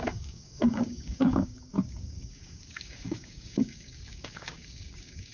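A water hose running with a steady hiss, and a series of sharp knocks and scrapes, the two loudest about one and one and a half seconds in.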